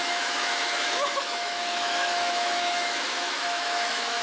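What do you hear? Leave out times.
Electric air blower running at full speed: a steady high motor whine over a loud rush of blowing air.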